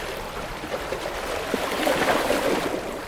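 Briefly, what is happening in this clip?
Sea waves breaking and washing up the shore.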